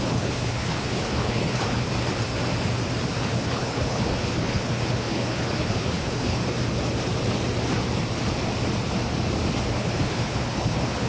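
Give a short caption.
Waterfall cascading over rock ledges into a pool: a steady, unbroken rush of whitewater.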